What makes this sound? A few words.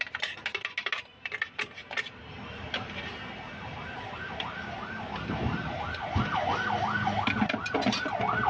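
siren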